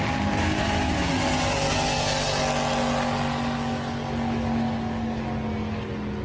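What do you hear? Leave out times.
Drag cars launching off the line at full throttle.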